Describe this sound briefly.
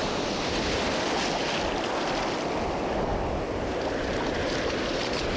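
Ocean surf breaking and washing through shallow water close around the microphone, a steady rushing wash, with wind buffeting the microphone.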